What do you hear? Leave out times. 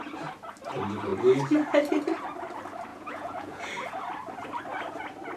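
Guinea pigs calling steadily, with scattered small clicks of movement in the bedding.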